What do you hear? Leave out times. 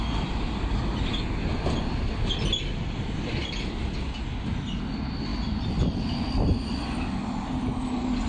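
Busy road traffic passing close by: cars and diesel trucks, among them a container tractor-trailer, a truck pulling an empty container chassis and a cement mixer truck, with steady tyre and engine noise.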